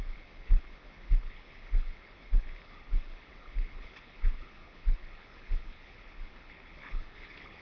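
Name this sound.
footsteps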